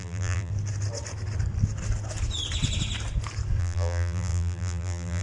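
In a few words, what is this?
animal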